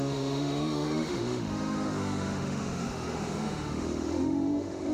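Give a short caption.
Classic enduro motorcycle engine heard up close from the bike, revving up and down continuously as it is ridden hard over grass and dirt.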